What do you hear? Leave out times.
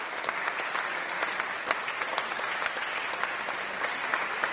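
Theatre audience giving a long, steady ovation: dense clapping with no break.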